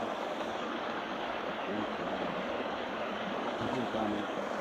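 A shallow rocky creek running over a gravel riffle, a steady even rush of water.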